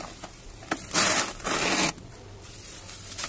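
Hands crushing soft, dry cement domes in a plastic tub: a sharp click about half a second in, then two loud bursts of gritty crumbling, followed by softer crackling as the powder falls apart.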